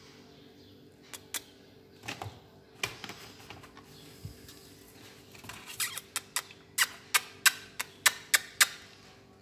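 A series of sharp clicks, a few scattered ones at first, then a regular run of about three a second that grows loudest near the end, over a faint steady hum.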